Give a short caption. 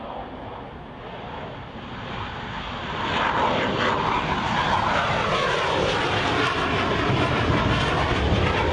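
Blue Angels F/A-18 Hornet twin jet engines at takeoff power as the jets take off and pass low.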